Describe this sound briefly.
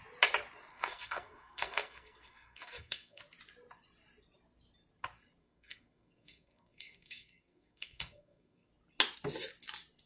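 Close-miked eating of a seafood boil: many sharp clicks and cracks from crab shells and lip smacking.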